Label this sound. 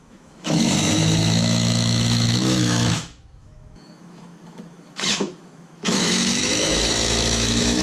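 cordless drill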